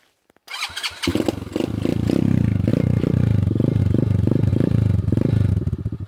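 Beretta 125 cc mini cross pit bike's single-cylinder engine starting about half a second in, catching at once and running unevenly with its pitch rising and falling, then settling into a steadier idle near the end.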